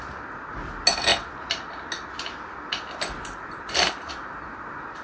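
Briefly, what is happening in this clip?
Scattered small clicks and metallic clinks of screws being handled and fitted into a gaming chair's metal seat frame by hand.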